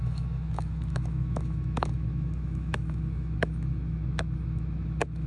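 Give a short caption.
Excavator's diesel engine running steadily, with a rock pick striking and scraping chalky rock.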